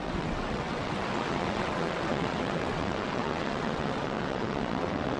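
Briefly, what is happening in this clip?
Steady rush of a flowing river.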